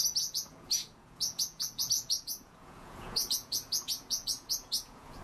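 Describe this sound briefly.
Caged finches chirping and twittering: short, fast, high-pitched trills repeated again and again.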